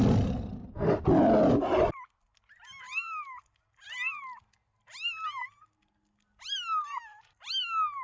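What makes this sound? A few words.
tiger, kitten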